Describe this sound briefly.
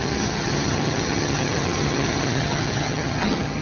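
Steady rumble of passing street traffic.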